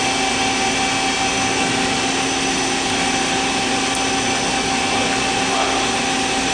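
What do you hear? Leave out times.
KIWA KNH-426X horizontal machining center running idle under power: a steady mechanical hum with a constant whine.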